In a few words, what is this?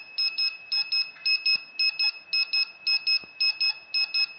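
alarm buzzer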